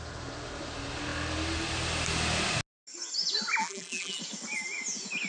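Outdoor background noise with a steady low rumble, cut off abruptly about two and a half seconds in. After a moment of silence, birds chirp over a fast, even low pulsing of about seven beats a second.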